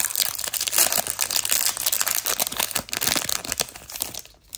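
Foil wrapper of a Pokémon card booster pack being torn open along its crimped top and crinkled as the cards are slid out: a dense run of crackling that dies down near the end.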